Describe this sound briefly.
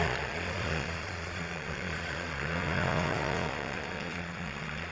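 Kawasaki Mojave ATV engine revving up and down as the quad is ridden over a dirt track.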